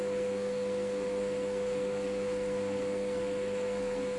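De'Longhi microwave oven running with a steady hum near the end of its cooking time, with no kernels heard popping.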